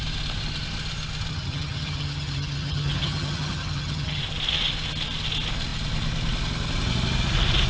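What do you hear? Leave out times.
Harley-Davidson touring motorcycle's V-twin engine running low and steady as the bike rolls along at low speed, with a few short clicks.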